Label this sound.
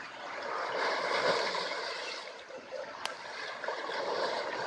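water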